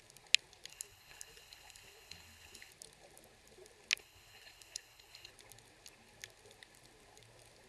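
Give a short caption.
Underwater ambience recorded at a shipwreck: a steady scatter of sharp, irregular clicks and crackles over a faint low rumble, with a few louder clicks standing out.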